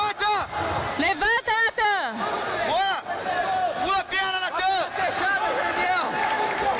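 Crowd noise in a sports hall: several voices shouting and calling over one another above a steady background din, with the loudest calls about one and four seconds in.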